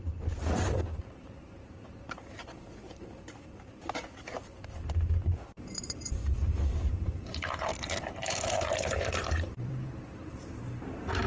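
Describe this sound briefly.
Hands handling a cardboard toy box and hard plastic parts: scattered taps, knocks and scrapes.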